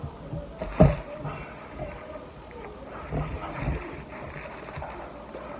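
A person chewing a mouthful of burger, with soft irregular mouth and swallowing noises. A single low thump comes about a second in.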